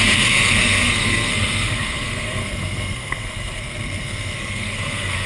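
Rush of air over the canopy of an ASK-21 glider, heard inside the cockpit. It fades as the glider slows over the top of a looping figure and builds again as the nose drops near the end.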